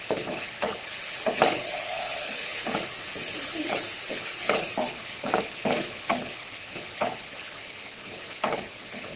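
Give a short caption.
Wooden spatula stirring and scraping chopped onions and ground spices frying in oil in a pan: a steady sizzle under repeated short strokes of the spatula. The onion-spice masala is being roasted until the raw smell of the spices is gone.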